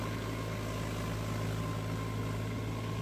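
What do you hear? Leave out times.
Farm tractor's diesel engine running steadily while the tractor tills a flooded paddy field on iron cage wheels.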